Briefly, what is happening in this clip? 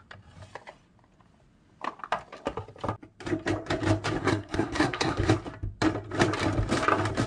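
Garlic cloves being sliced on a plastic mandoline slicer, the hand-guard holder pushed back and forth over the blade in spurts of quick rasping, clicking strokes.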